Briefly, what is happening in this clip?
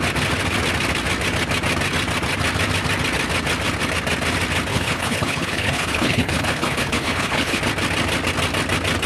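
Supercharged 14-cylinder Bristol Hercules sleeve-valve radial aircraft engine running on a test stand with its propeller turning: a loud, steady run with rapid, crackling exhaust pulses.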